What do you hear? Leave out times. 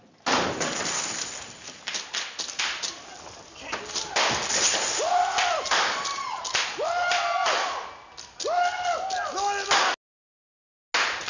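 Commotion of a staged fight: repeated thuds, slams and crashes mixed with people's voices.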